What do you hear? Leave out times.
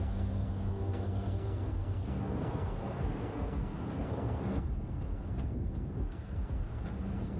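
A car ferry's engines rumble steadily while wind blows across the microphone on the open deck.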